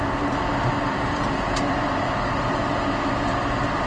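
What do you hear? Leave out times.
Steady industrial machinery hum with a held tone, typical of a running pressroom. Scattered light clicks come from cable connectors being handled at the motor drive cabinet.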